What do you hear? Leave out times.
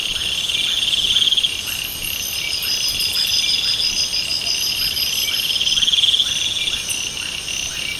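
A faint chorus of crickets and other insects, several high-pitched songs overlapping.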